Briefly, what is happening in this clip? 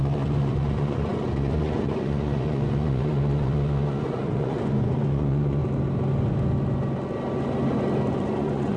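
Small four-seat helicopter's engine and rotors running, heard from inside the cabin as a loud, steady low drone while the helicopter comes in to land on grass.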